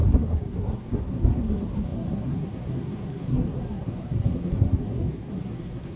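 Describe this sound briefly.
Thunderstorm: steady rain with rolling thunder.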